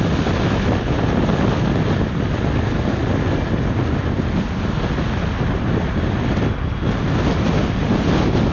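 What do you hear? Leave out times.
Steady rush of wind on the microphone over a moving car's tyre and engine noise.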